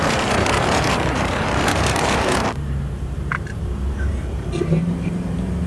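Cars driving at speed on a highway: loud, rushing road noise from a moving vehicle. About three seconds in it cuts sharply to a quieter, lower engine and traffic hum.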